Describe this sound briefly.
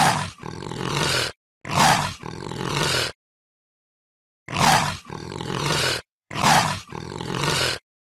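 Leopard calling.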